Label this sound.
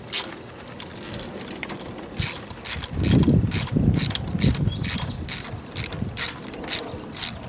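ratchet wrench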